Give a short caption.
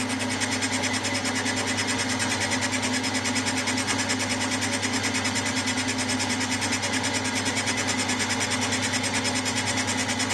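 Milling machine spindle running as a 60-degree dovetail cutter takes a steady cut along the ways of a lathe bed, a continuous even machining sound.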